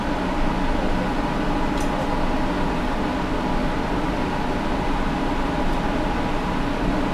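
Steady electric fan drone with a constant low hum and a faint whine, running without change; a faint click comes about one and a half seconds in.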